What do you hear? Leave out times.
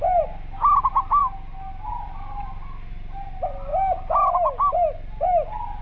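Doves cooing.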